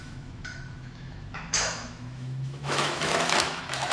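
One sharp knock, then the crinkling of a plastic bag as the wrapped manuals are lifted out of the box, rustling densely through the last second and a half.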